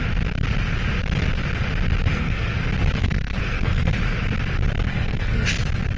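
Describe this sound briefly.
Mercedes-Benz OM904 four-cylinder turbodiesel of a Mercedes-Benz LO-914 minibus, heard from inside the cabin while driving, with a steady low rumble.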